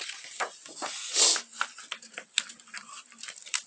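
Pages of a hardcover picture book being handled and turned: quiet paper rustling with scattered small taps and clicks.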